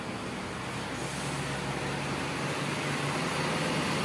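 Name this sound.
bus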